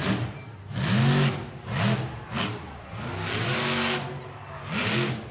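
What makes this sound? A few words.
monster truck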